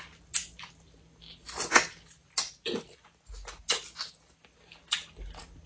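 Chewing and mouth smacking while eating a seafood boil of crawfish and mussels, with irregular sharp smacks about two a second.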